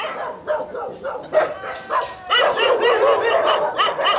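A pack of shelter dogs barking and yipping, a few scattered barks at first that swell into a dense chorus of many dogs at once about halfway through.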